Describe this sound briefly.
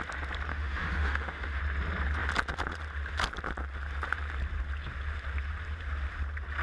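Water rushing past a sailing catamaran's hull at speed, with heavy wind buffeting on the hull-mounted microphone as a constant low rumble.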